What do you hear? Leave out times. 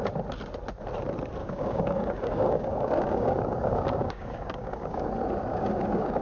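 Skateboard wheels rolling over road and paving, a steady rolling noise, with several sharp clacks of the board hitting the ground.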